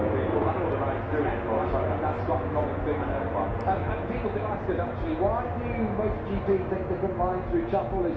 Silverstone Circuit, Towcester, UK - british motorcycle grand prix 2022 ... moto grand prix ......
british motorcycle grand prix 2022 ... moto grand prix qualifying one ... zoom h4n pro integral mics ... on mini tripod ...